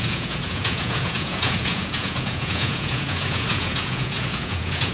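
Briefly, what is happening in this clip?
Many computer keyboards being typed on at once, a dense, continuous clatter of key clicks over a low steady hum.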